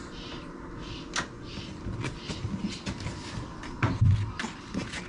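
Light taps and rustles of a tabby cat moving over a tabletop and cardboard, with one dull thump about four seconds in.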